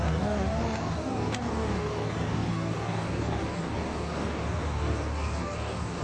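Steady aircraft cabin noise: engine and airflow rumble with a low hum, changing abruptly near the end.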